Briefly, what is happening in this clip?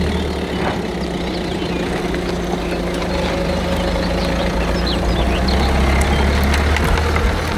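Peugeot 2008's engine running at low revs as the car crawls slowly over a dirt off-road course: a steady low hum, swelling a little at times, with scattered small clicks.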